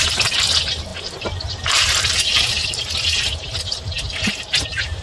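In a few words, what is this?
sizzling pan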